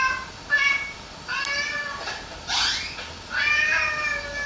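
Cat meowing: a series of wavering meows, several of them long and drawn out, with a sharp click about one and a half seconds in.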